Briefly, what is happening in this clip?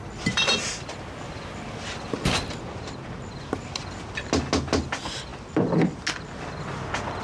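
Scattered clicks, taps and short rustles of things being handled at a kitchen counter.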